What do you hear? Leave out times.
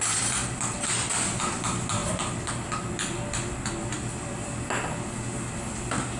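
Kitchen utensils clinking and tapping against dishes and a cake turntable.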